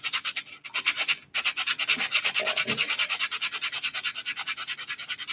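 Sanding block rubbed rapidly back and forth over a small wooden model-airplane propeller, in fast even strokes with a brief break about one and a half seconds in.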